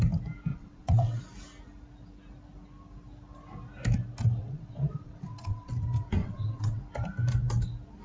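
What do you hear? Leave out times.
Computer keyboard typing, faint keystroke clicks in short bursts.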